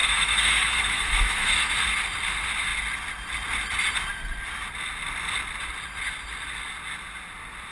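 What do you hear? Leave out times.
Wind rushing over the microphone of a camera riding on a moving bicycle, with road rumble and a couple of sharp bumps from the pavement.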